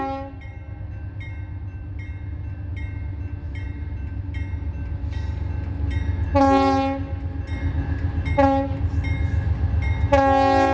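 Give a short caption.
Union Pacific freight locomotive's multi-note air horn sounding the grade-crossing signal: long, long, short, long.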